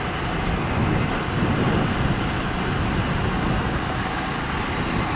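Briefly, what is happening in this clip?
Ducati Scrambler Sixty2's 399 cc air-cooled L-twin heard while riding at road speed, mixed with a steady rush of wind over the microphone.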